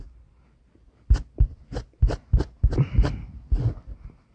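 A quick, irregular run of about ten sharp taps and knocks of fingers on a smartphone while scrolling its touchscreen, picked up close by the phone's own microphone.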